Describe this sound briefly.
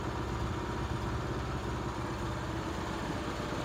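Small four-stroke Kubota engine of a walk-behind reaper-binder running steadily at a constant speed, with no revving.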